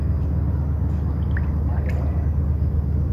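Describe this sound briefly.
Small water splashes and drips from a person swimming slowly on their back in a pool, over a steady low hum.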